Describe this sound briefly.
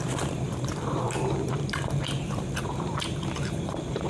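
Close-up eating: a man biting into and chewing a soft burger with lettuce and cucumber, with irregular wet mouth clicks throughout.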